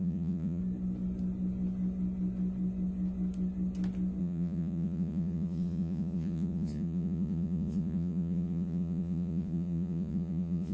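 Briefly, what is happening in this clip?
Zoje industrial lockstitch sewing machine running steadily while topstitching a strap.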